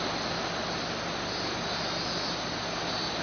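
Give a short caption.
Steady rush of a swollen, muddy river in flood, fast water running high after heavy rain.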